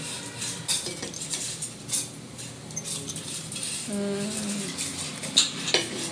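Metal utensils clinking and knocking against a cooking pot, many short sharp clinks, as rice is added to the pot and stirred in. A short voice-like sound comes from the background about halfway through.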